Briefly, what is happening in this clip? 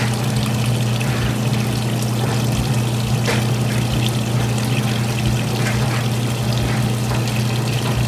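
GE WCSR2090D2WW top-load washer filling: a steady stream of water pours from the fill inlet into the tub onto the clothes, with a steady low hum underneath.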